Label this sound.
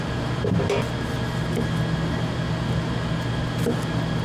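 dishes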